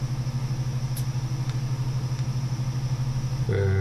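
Steady low electrical hum with a faint hiss; a man starts speaking just before the end.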